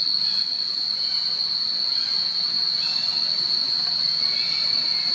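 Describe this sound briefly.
Steady high-pitched insect drone, a continuous shrill tone over a hiss.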